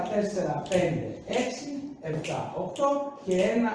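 A man's voice talking in short phrases, with light taps of shoes on the floor from the dancing.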